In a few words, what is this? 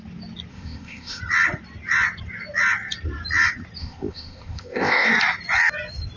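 crow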